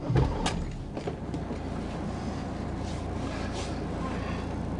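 Van engine starting about a third of a second in and then idling with a steady low rumble, heard from inside the cab. There are a few sharp clicks near the start.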